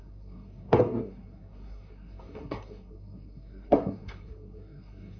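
Kitchen things being handled on a counter: a few sharp knocks and clunks, the loudest about a second in and another strong one about four seconds in.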